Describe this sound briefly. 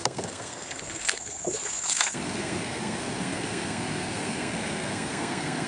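A few sharp clicks and knocks from a kayak.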